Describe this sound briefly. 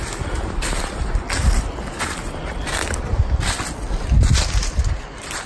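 Footsteps crunching through dry leaf litter, irregular.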